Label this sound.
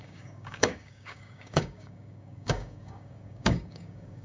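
knocks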